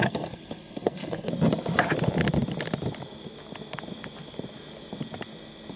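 Irregular knocks and clicks, busiest and loudest between about a half and two and a half seconds in, over a steady high-pitched whine.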